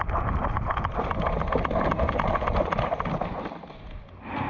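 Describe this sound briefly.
Running footsteps with rattling gear and wind on the microphone.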